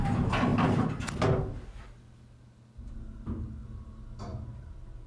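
Old Dover elevator's doors sliding shut and closing with a knock about a second in. After a short pause a steady low hum starts as the car gets going, with a few faint clicks.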